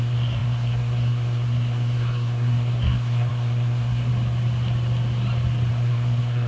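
Steady low hum with a light hiss above it, unchanging throughout.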